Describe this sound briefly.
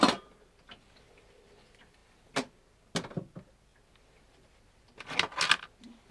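Kitchenware being handled: a saucepan, its lid, a hot tin and plastic plates knocking and clinking.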